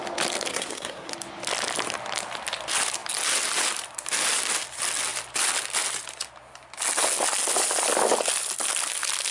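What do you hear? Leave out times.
Plastic candy wrappers and bags crinkling and rustling as a hand rummages through a box of wrapped sweets, almost without a break.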